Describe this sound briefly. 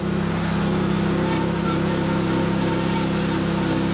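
Engine of a Norwood LumberPro HD36 portable bandsaw sawmill running.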